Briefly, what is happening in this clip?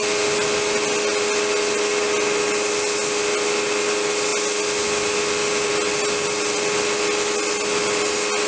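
A few sharp clicks.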